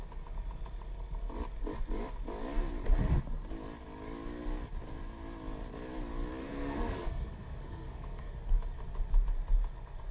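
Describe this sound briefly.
KTM XC-W 300 two-stroke single-cylinder dirt bike engine revving up and down under way, the pitch climbing and falling several times as the throttle is worked. Knocks and clatter from the bike over rough trail ground.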